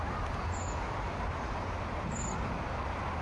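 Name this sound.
animal call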